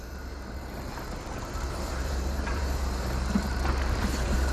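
Steady low rumble of wind and sea on the microphone, slowly growing louder, while a spinning reel is cranked against a hooked fish on an ultralight rod.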